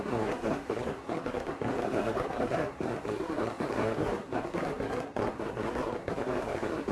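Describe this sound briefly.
Fireworks display firing a dense, continuous barrage of rapid bangs and crackling as rockets launch and burst in quick succession.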